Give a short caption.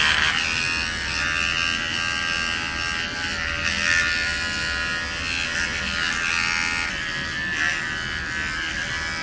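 Cordless electric pet grooming clipper running steadily while trimming the hair on a dog's paw, a steady motor buzz whose pitch wavers slightly.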